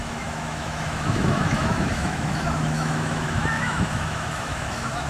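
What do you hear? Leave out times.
Distant voices of players calling out across a field, over a steady low hum of road traffic with an engine droning.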